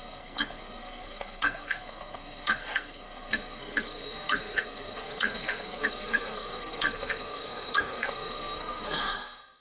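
Yaskawa AC servo motor under test, running with a steady high-pitched whine and irregular sharp ticks about once a second, with fainter ticks in between. The sound slowly grows louder, then fades out near the end.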